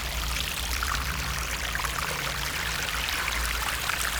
南雅奇岩, Ruifang District, New Taipei City - Stream water sound